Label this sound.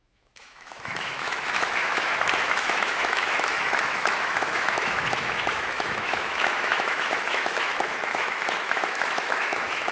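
audience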